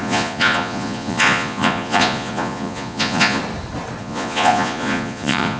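Small steel captive-nut plate and locking pliers being handled and worked against a sheet-steel panel: scattered, irregular light metallic clicks and knocks.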